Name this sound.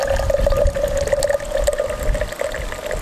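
pouring coffee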